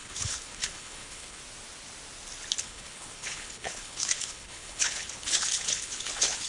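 A deer stepping and nosing through dry leaf litter close to the trail camera: scattered crackles and rustles of dry leaves, sparse at first and more frequent near the end.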